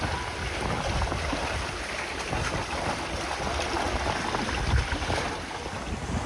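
Wind buffeting the microphone over the wash of open-ocean waves past a small sailboat under way, with one short knock about four and a half seconds in.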